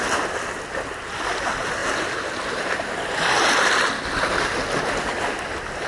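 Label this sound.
waves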